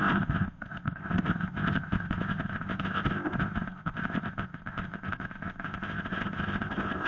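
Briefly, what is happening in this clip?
Mountain bike riding noise over a rough snowy trail.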